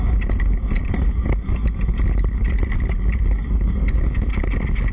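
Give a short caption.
Loud wind rush buffeting an action camera's microphone during a fast mountain-bike descent on a dirt singletrack, with constant small knocks and rattles from the bike jolting over rough ground.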